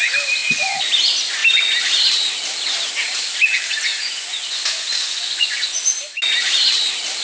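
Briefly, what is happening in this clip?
Countryside ambience of assorted small birds chirping and calling, over a steady high insect-like whine.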